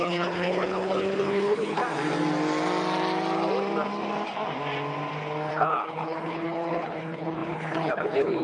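Suzuki Cappuccino time-attack car's small engine running hard on track, its note climbing in pitch and dropping back twice, as at upshifts while accelerating.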